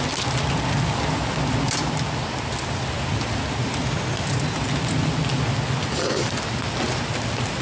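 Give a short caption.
Wood fire burning in a small box stove under a pot.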